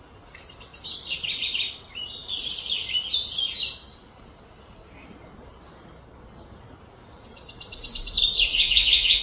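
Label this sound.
bird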